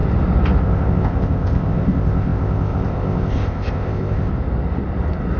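Steady low rumble of a diesel limited express train running, heard from inside the passenger car, with a few faint clicks.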